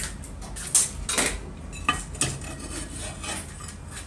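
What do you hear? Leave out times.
Irregular metal clinks and knocks as an old circular saw's metal blade guard is worked loose and lifted off the motor housing.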